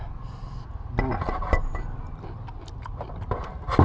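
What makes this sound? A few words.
cutlery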